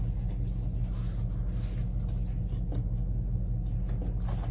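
Steady low electrical hum, a mains buzz with its overtones, with a few faint soft noises about two, three and four and a half seconds in.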